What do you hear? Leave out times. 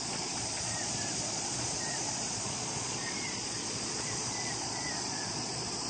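Steady high-pitched insect chorus droning without pause.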